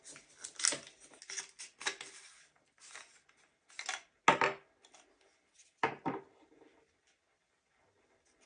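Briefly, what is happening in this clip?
Irregular clicks, knocks and light clatter of a 500 series telephone handset being taken apart by hand: plastic mouthpiece and earpiece caps unscrewed, and the metal transmitter and receiver capsules lifted out and set down on a wooden bench.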